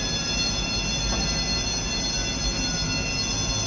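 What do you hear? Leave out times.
Airbus A320 turbine whine: several steady high-pitched tones over a low rumble.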